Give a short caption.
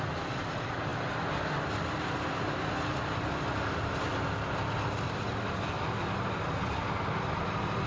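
Claas Jaguar self-propelled forage harvester running under load, chopping maize and blowing it into a trailer, together with the engine of the John Deere tractor pulling the trailer alongside: a steady, dense mechanical drone with an engine hum that shifts slightly in pitch.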